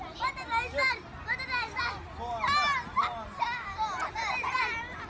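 A group of young children chattering and calling out at play, their high voices overlapping at moderate level.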